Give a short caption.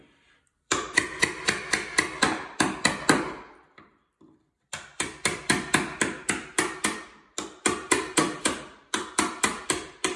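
Wood chisel struck with a hammer, chopping a recess in wood for the fastener plate.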